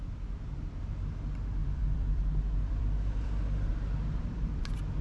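A steady low mechanical hum that gets a little louder about two seconds in, with a short click near the end.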